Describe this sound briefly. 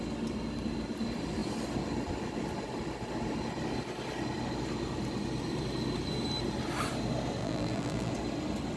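Window air conditioner running: a steady mechanical hum of fan and compressor with a faint high whine.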